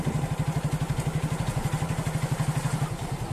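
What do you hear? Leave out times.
Engine of the vehicle being ridden in, running steadily as it travels.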